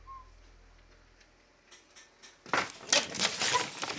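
Camera being picked up and handled: a dense run of loud knocks, clicks and rustles on the microphone begins a little under three seconds in. Before it, a low hum fades away.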